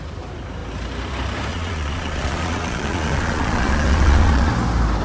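A motor vehicle driving past close by: low engine rumble and road noise building up, loudest about four seconds in, then fading.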